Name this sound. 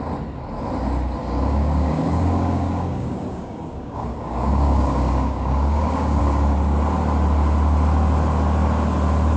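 truck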